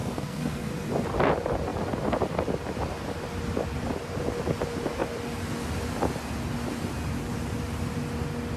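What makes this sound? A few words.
ferry engine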